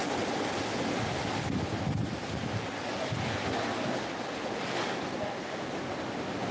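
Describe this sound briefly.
Sea water rushing and splashing along the hull of a moving boat, with wind buffeting the microphone.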